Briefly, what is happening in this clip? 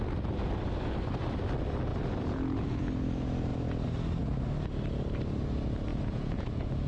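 KTM 690 SMC R supermoto's single-cylinder engine running at speed, with heavy wind noise on the microphone.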